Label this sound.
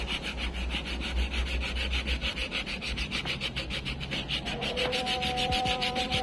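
sandpaper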